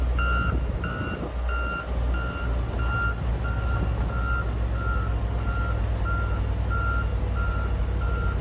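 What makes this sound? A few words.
backup alarm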